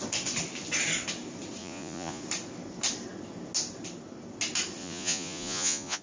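Scattered sharp taps and slaps, about a dozen, of small children's hands patting a tile floor.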